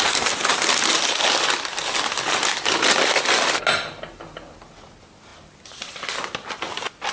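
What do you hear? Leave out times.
Sheets of packing paper rustling and crinkling as ceramic plates are wrapped, with now and then a plate clinking against another.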